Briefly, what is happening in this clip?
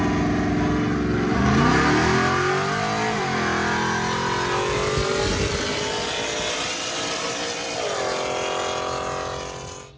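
Two Chevrolet Silverado V8 pickups, a 6.2 and a cammed 6.0, accelerating hard side by side, heard from inside one truck's cab. The engine note climbs through the gears.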